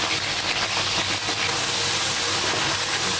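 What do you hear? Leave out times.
Chopped garlic, shallots, chilies and lemongrass sizzling in hot oil in a stainless steel wok, stirred with a spatula.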